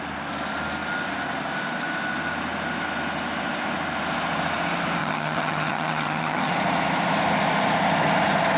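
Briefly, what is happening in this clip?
Class 150 Sprinter diesel multiple unit running past at close range.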